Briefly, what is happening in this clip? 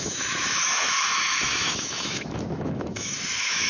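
Milwaukee FUEL cordless drill spinning a hand ice auger through lake ice.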